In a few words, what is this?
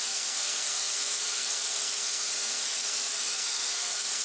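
turbine sprayer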